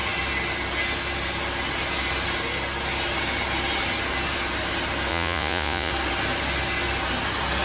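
Rasping of a hand ratchet wrench winding a car's wheel nuts onto the rear wheel, over a steady workshop hum.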